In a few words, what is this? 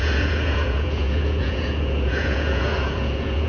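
breathing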